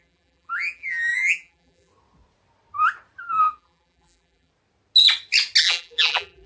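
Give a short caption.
Indian ringneck parakeet calling: a run of short whistles, chirps and harsher squawks, many sliding quickly up or down in pitch. It pauses briefly.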